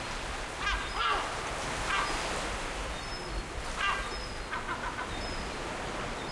Sea Seagulls on cliff
Seagulls nesting on a cliff at Etrétat (Northern France).
cliff, field-recording, nature, sea, seagulls